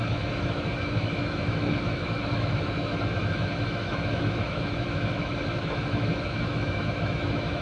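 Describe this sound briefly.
Loud, steady running noise of a diesel locomotive under way, heard from its front end: a constant engine drone and hum with the rumble of the train rolling on the rails.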